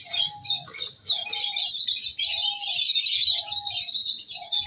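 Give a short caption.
A colony of rosy-faced lovebirds chattering with dense, continuous high chirps, with a few brief breaks.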